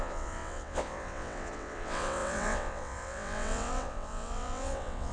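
Talaria Sting electric dirt bike with a GLE BAC8000 controller, its motor whining and rising in pitch several times as the rider accelerates. Under it runs a heavy rumble of wind buffeting the microphone at speed, and there is one sharp knock about a second in.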